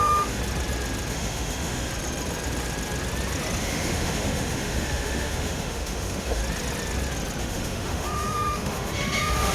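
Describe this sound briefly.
Model dump truck's simulated diesel engine sound running, its revs rising and falling several times.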